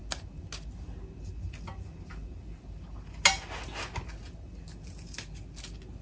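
Hands tearing freshly cooked flaxseed flatbread (kita) into pieces: scattered soft crackles and rustles, with one louder crackle about three and a half seconds in, over a low steady hum.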